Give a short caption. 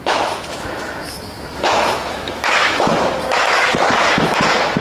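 Gunshots from elsewhere on an outdoor shooting range: several sharp reports at irregular intervals, over a steady rushing noise.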